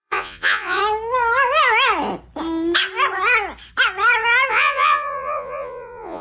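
A small white dog howling in three long, wavering notes, with a man howling along with it.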